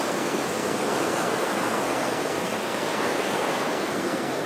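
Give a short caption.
Ocean surf breaking on the shore.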